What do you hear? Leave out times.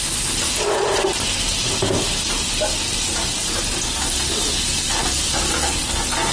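Butter sizzling and foaming as it melts in a hot nonstick frying pan, with a steady high hiss. A wooden spoon pushes the butter around, scraping and knocking against the pan now and then.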